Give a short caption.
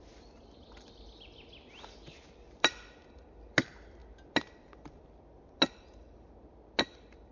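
Hand axe chopping wood.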